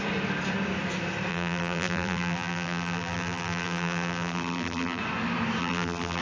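A motor or engine running steadily with a low hum that shifts slightly in pitch about two-thirds of the way through, with a few faint ticks.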